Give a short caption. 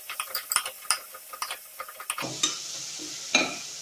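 Slotted steel spatula stirring chopped onions in hot oil inside an aluminium pressure cooker: quick scraping clicks of metal on the pan.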